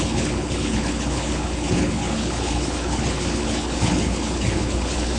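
Exeter Engineering AccuVision 360 potato grader running. Its roller conveyor gives a steady mechanical hum and rattle, with a few short knocks from potatoes rolling along the rollers.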